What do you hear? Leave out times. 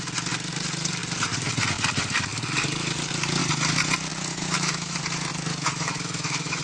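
Motorcycle engine running steadily on a homemade walk-behind rotary tiller, its note sagging and recovering a few times as the tines work the soil.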